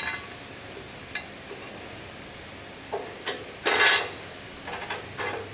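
Metal parts knocking and clinking together as steel suspension components are handled and fitted during assembly: a few separate sharp knocks, the loudest cluster about three and a half seconds in, over a low workshop hum.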